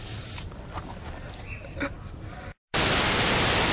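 A garden-hose spray nozzle jet hissing for about half a second at the start, then only faint handling sounds. Near the end, after a moment of dead silence, a loud, even burst of static lasts about a second and stops abruptly.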